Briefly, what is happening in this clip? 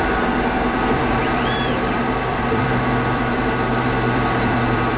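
Emco Compact 5 PC CNC lathe running a program: a steady hum and whine from the spindle drive, with several short whines that rise and fall in pitch as the NEMA 23 stepper motors speed the axes up and slow them down on rapid moves.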